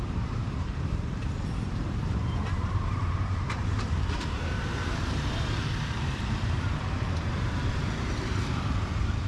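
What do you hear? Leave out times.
Busy street ambience: motorbike and tuk-tuk traffic running, with a steady low rumble, faint scattered voices and a few light ticks.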